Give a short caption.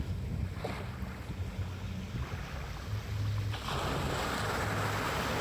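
Small waves breaking and washing up on a sandy beach, with low wind rumble on the microphone.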